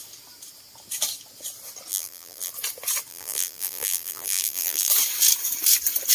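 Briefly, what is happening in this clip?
Footsteps crunching and rustling through dry leaves and undergrowth.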